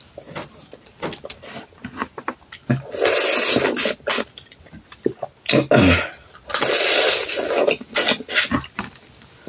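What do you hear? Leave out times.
Boiled crawfish being peeled by hand and eaten up close: shells crack and crunch, and there is wet chewing. It comes in short bursts and sharp clicks with quiet gaps between.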